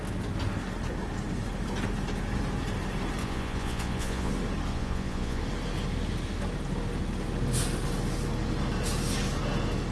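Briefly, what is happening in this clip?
Diesel engine of a Marcopolo GV 1150 coach idling steadily, heard from the driver's cab.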